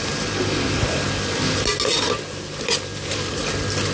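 Chopped vegetables sizzling in butter in a pressure cooker pot, with a steel spoon stirring and scraping against the pot a few times, the sharpest scrape about two seconds in.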